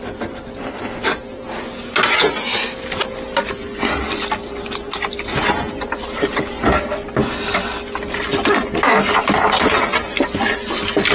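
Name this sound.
drain cable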